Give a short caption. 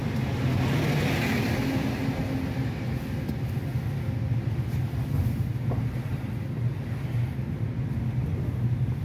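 Car driving slowly on a city street, heard from inside the cabin: a steady low rumble of engine and tyres.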